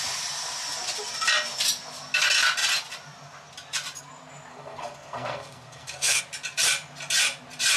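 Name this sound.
ceramic tile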